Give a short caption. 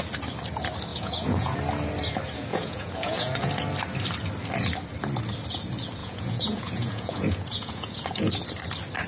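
Doberman pinscher chewing food close up.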